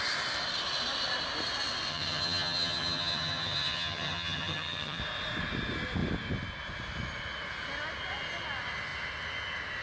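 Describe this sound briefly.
Kamov Ka-32 coaxial helicopter shutting down: the high whine of its twin turboshaft engines falls slowly and steadily in pitch as they spool down, over the running noise of the still-turning rotors.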